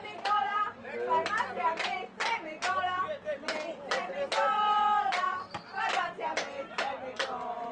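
Men's voices close to the microphone, in short bursts without clear words.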